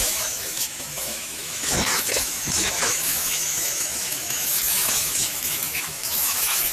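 Dry leaves and twigs crackling under the tyres of a 1/12-scale MN-91 RC crawler as it drives over leaf litter, loudest in a cluster of crackles about two to three seconds in, over a steady high hiss.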